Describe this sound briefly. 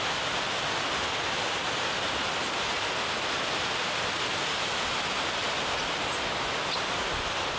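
Wind blowing through forest trees, a steady hiss of rustling leaves that swells and eases slightly.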